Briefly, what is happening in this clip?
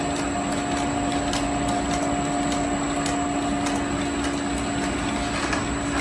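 Laser marking machine with a card-feeding conveyor running: a steady hum with a faint high whine, and irregular light clicks and ticks as the cards are fed through.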